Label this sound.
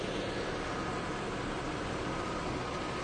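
truck engine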